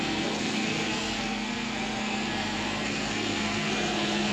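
Ford LT9000 truck's Caterpillar diesel engine running steadily with a low, even drone that grows slightly louder near the end.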